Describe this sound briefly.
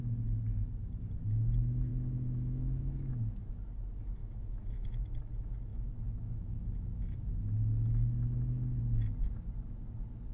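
Ram 1500 pickup's 4.7-litre V8 running under a low rumble.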